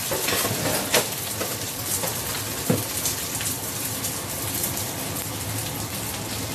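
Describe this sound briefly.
Beaten egg and vegetables sizzling in a hot stainless steel wok, with a few sharp knocks and scrapes of a metal ladle against the wok, over a steady low hum.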